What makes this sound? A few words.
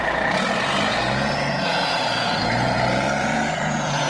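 truck engine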